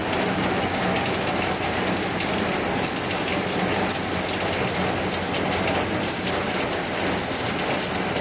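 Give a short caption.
Steady heavy rain: an even hiss of falling water, flecked with the fine taps of single drops.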